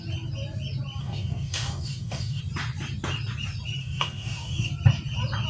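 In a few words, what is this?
rooster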